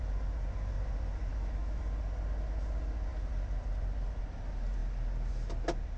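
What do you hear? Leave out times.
Cab interior of a Volvo FH truck rolling slowly: the diesel engine and drivetrain give a steady low drone.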